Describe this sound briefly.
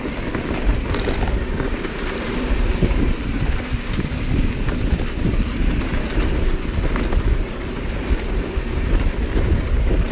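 Mountain bike rolling down a dirt trail: tyre noise and wind buffeting the camera microphone, with the bike rattling over bumps.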